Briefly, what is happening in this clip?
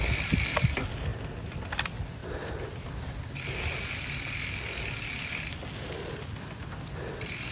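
Mountain bike's rear freewheel hub buzzing with rapid ratchet clicks while the rider coasts. It comes in three stretches.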